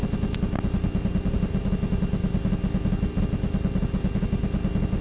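A low, quickly pulsing hum, with two sharp clicks close together a little under a second in.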